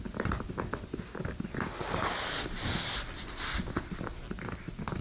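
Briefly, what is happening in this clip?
Corgi puppy gnawing a deer antler: rapid clicks and crunches of teeth on the hard antler.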